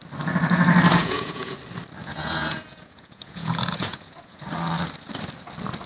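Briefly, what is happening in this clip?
Ewes giving short, low-pitched murmuring calls to their newborn lamb while licking it, about six calls.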